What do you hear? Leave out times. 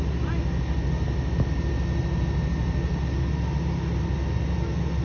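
Boat engine running steadily: a loud, unchanging low drone with a faint steady whine above it.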